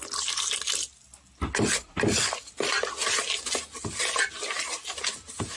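Kitchen work: water poured and splashing into a bowl, with dishes knocking in irregular clatters, as flour is mixed with hot water to make a dough.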